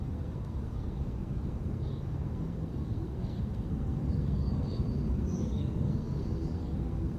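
Outdoor ambience: a steady low rumble with faint, short bird chirps repeating about once a second, and a few brief high whistles midway.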